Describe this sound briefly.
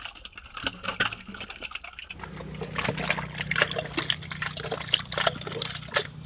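Wet mud and water squelching, sloshing and splattering in irregular crackles as hands dig and grab among wriggling fish in a muddy pit.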